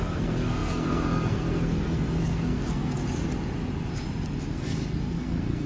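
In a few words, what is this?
vehicle engine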